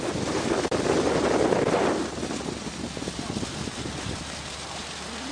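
Wind buffeting the microphone, heavy for about two seconds and then easing to a steadier rush.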